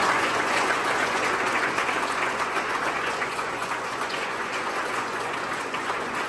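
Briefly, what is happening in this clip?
Audience of a roomful of seated people applauding.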